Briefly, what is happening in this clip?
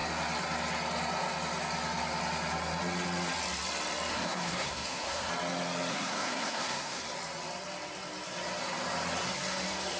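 Ferrari F430 Spider's 4.3-litre V8 running, its pitch rising and falling under throttle.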